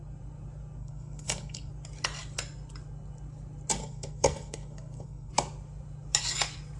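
A metal spoon scraping and knocking against a bowl and a plastic blender jar as scoops of vanilla ice cream are dropped in: a handful of short clicks and scrapes a second or so apart, the busiest cluster near the end. A faint steady low hum runs underneath.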